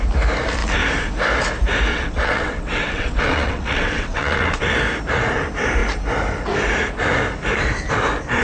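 A person breathing quickly and audibly, about two short breaths a second, over a low rumble.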